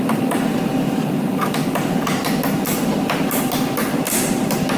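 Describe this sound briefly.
Irregular clicking of keys being pressed: scattered single clicks at uneven spacing, some much louder than others.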